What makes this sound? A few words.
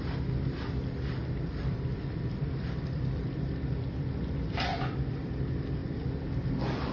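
machine hum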